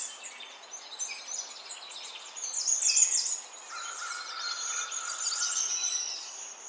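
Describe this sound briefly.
Birdsong.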